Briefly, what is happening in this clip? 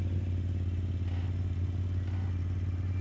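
Quad (ATV) engine running while riding, a loud low steady note that steps up and down in pitch several times, with occasional knocks and rattles.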